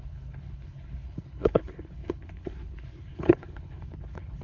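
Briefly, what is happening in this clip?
Heavy truck cab door being opened.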